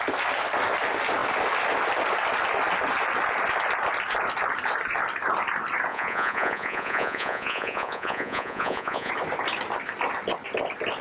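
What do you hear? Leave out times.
Audience applauding.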